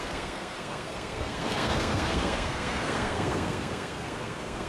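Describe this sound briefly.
Small waves breaking and washing up over a shallow sandy shore.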